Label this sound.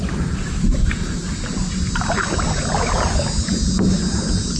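paddle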